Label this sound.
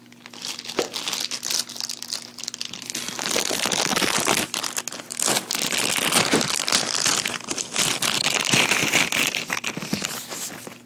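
plastic packaging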